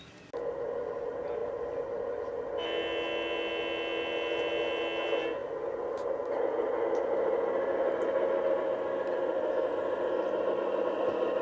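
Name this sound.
model locomotive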